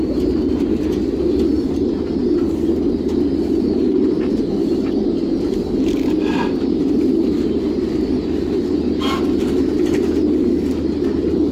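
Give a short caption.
A large flock of caged pigeons cooing all at once, a dense, steady murmur. Scattered short clicks and chirps sound over it.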